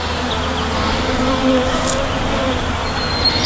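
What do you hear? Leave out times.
A flying insect buzzing faintly, its hum wavering as it moves.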